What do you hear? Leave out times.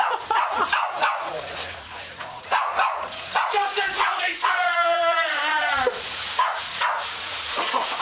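Small dog barking and yipping again and again at a person in a tin-foil costume, over the constant rustle and crinkle of the foil as he moves.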